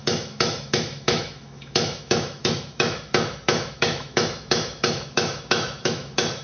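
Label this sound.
hammer and anvil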